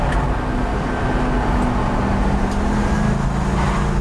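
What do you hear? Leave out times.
Race car engine heard from inside the cockpit under hard driving on a track, its revs climbing and dropping back several times through the corners, over steady road and wind noise.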